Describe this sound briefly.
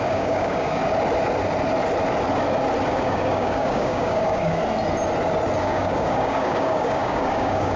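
Electric commuter train running alongside the platform: a loud, steady rail noise with a steady tone running through it.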